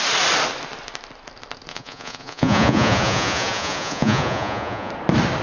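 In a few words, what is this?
fireworks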